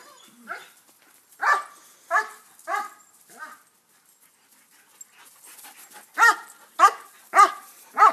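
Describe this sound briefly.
German shepherd barking in quick runs of four or five barks, several times over, with pauses between: play barking while chasing.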